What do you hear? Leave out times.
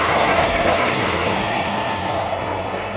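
SICCAR 177 city bus passing close by and pulling away.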